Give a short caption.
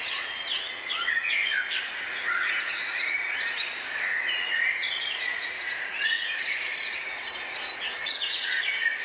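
Dense chorus of many small birds chirping and twittering, short overlapping calls and quick sweeps in pitch, over a thin steady high tone.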